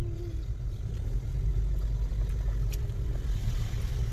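Steady low road and engine rumble heard inside the cabin of a car driving slowly along a lane.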